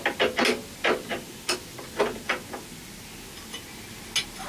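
Burner caps and pan supports being handled and set onto a two-burner black glass gas hob: a run of irregular light metallic clicks and clatters, then one more click near the end.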